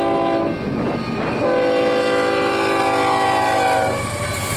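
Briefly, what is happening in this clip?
Diesel locomotive air horn on a Union Pacific GE ES44AC sounding a grade-crossing signal: a long blast, a short one and a final long one.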